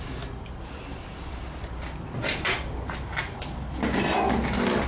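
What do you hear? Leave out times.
Aerosol clutch-and-brake cleaner sprayed onto a car's oil pan, with clicks and clatter from handling the can.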